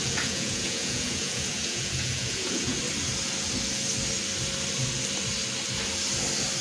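Potatoes frying in oil in a stovetop grill pan, a steady sizzle.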